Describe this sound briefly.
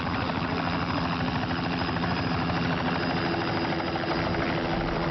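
US Coast Guard Sikorsky MH-60T Jayhawk helicopter coming in to land close by.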